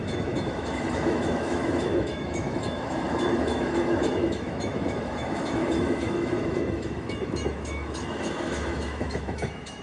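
Long Island Rail Road bilevel passenger coaches rolling past over a grade crossing, their wheels clattering in a steady clickety-clack. The sound drops away sharply near the end.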